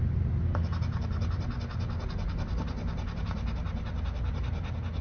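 A coin scratching the latex coating off a paper lottery scratch-off ticket: a steady run of quick, repeated rasping strokes, with one sharp click about half a second in.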